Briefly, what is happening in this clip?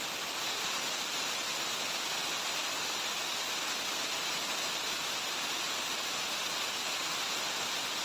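Several small motorcycles with loud aftermarket exhaust pipes held at high revs together in a loudest-pipe contest, one steady, loud, distorted exhaust noise with no single engine standing out.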